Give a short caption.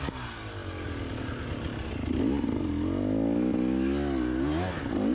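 KTM 300 TBI single-cylinder two-stroke enduro engine revving up and down under load on a steep dirt climb, its pitch rising and falling with the throttle.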